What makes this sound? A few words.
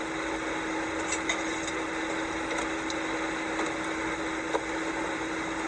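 flow cabinet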